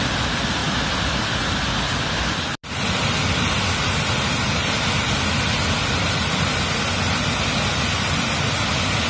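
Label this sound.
stream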